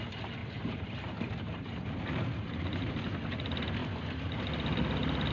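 A small motorboat's engine running steadily under way, mixed with wind on the microphone and water rushing past the hull. It grows a little louder toward the end.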